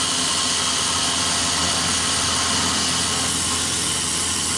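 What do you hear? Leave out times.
Cordless reciprocating saw cutting through a bolt under a truck. It runs loud and steady without a break, with a harsh, hissing edge.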